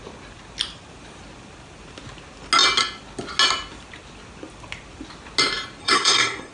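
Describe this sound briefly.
Metal spoon and fork clinking and scraping against a ceramic plate as food is scooped up, in an irregular string of sharp clinks with a short ring.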